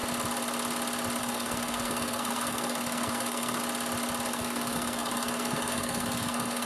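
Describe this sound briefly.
Film projector running: a steady mechanical whir with a fast, even clatter and a strong hum.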